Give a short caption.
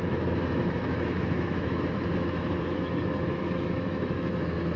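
Tracked rice combine harvester, its engine and threshing machinery running steadily as it works through the field.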